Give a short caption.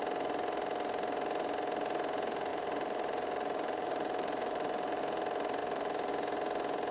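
8mm film projector running: a steady, even mechanical whir.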